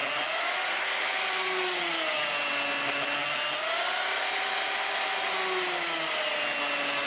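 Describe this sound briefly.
Chainsaw cutting a series of closely spaced kerfs into a round log to hollow out a notch.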